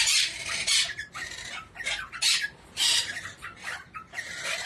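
Eastern rosellas giving a string of short, harsh squawks, about five loud calls spread over the few seconds with fainter chatter between them.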